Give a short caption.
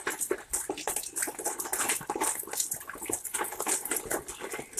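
Dense, irregular clicking and crackling close to the microphone, with a couple of louder single clicks. It comes from a red squirrel shelling sunflower seeds in a feeder tray and from rain dripping around it.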